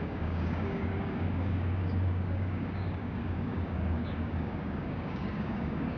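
Steady city street noise: a constant low rumble of passing traffic under a general outdoor hum.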